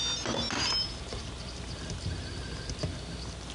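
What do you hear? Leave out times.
Instant Pot pressure cooker lid being twisted open and lifted off after a cooking cycle.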